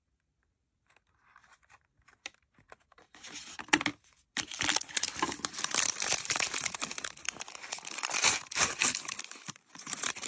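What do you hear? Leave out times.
Toy packaging torn open and paper wrapping crinkled by hand.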